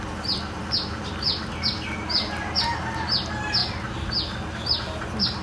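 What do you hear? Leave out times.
Domestic chickens in the background.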